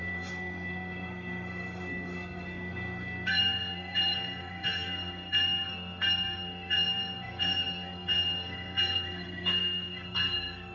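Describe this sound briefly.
Metrolink commuter train departing.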